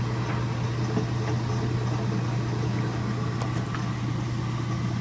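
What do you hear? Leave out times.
1966 Philco Flex-A-Wash hula-action washing machine running its wash cycle: a steady motor hum with water and towels sloshing in the tub, and a few faint clicks now and then.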